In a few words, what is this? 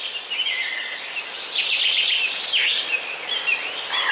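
birds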